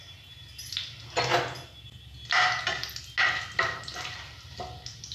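A spoon stirring in a pan of oil and whole spices, scraping and knocking against the pan in about six short strokes, the loudest about two seconds in.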